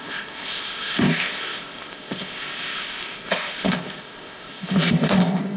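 Plastic knocks from a SetPower RV45/60 dual-zone fridge being handled: a few separate knocks, then a louder clatter and scrape about five seconds in as the removable plastic divider is lifted out of the fridge.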